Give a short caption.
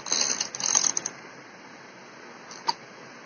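Handling noise from a cardboard box and its wiring.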